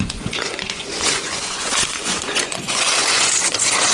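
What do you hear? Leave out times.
Plastic bag and foam packing sheet crinkling as they are handled, while a bag of small plastic model figures is tipped out onto the foam.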